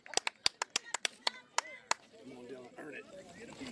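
One person clapping quickly, about seven claps a second, stopping about two seconds in; faint voices follow.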